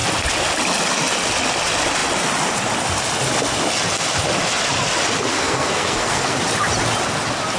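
Small waves breaking and washing up onto a sandy shore, a steady wash of surf with some wind on the microphone.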